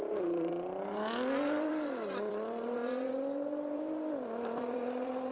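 Nissan GT-R (R35) twin-turbo V6 engines at full throttle in a standing-start drag race. The revs are held steady at the line, then the pitch climbs as the cars pull away and drops sharply three times at the launch and the upshifts.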